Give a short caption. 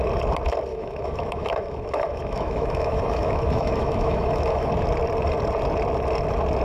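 Bicycle rolling over asphalt, heard from a handlebar-mounted camera: a steady rumble of tyre and wind noise.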